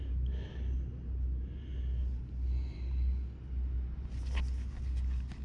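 Low rumble of wind buffeting the microphone, swelling and fading about once a second, with a couple of brief rustles near the end.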